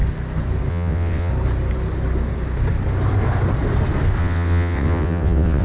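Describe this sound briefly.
Wind buffeting the microphone and waves washing against the fishing boat's hull, over the steady low hum of the boat's engine.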